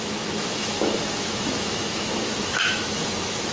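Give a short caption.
Hammer striking metal in irregular blows, some leaving a short high metallic ring.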